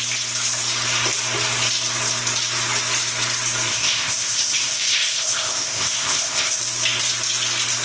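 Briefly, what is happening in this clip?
Showerhead spraying water in a steady, even hiss, with a faint low hum underneath.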